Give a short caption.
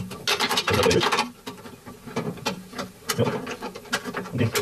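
A steel wrench clicking and clinking against a screw and the metal body of a bandsaw's upper blade guide as the screw is loosened and the guide is handled. The sound comes as clusters of short metallic clicks and light rattles.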